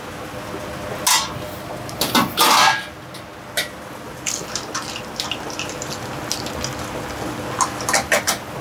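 Metal pot lids and pans clanking on a commercial gas range. There is a clank about a second in, a louder clatter of metal a second later, and a few lighter knocks near the end, all over a faint steady hum.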